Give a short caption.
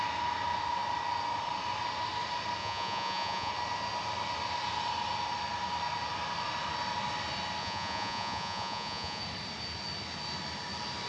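Ilyushin Il-76LL flying testbed taxiing on its four turbofans: three D-30KP-2s and a PD-14 fitted in place of the fourth. It makes a steady high jet whine over a broad rush, swelling and easing a little as the aircraft moves.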